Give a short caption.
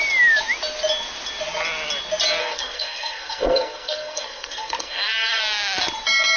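Sheep and lambs bleating over and over, several animals calling.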